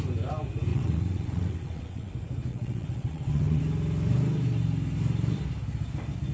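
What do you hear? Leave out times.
A low engine hum runs steadily under background voices.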